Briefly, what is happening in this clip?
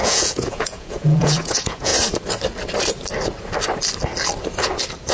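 Close-up mouth sounds of someone eating instant turkey noodles: repeated short slurps and wet chewing, with a few sharp clicks.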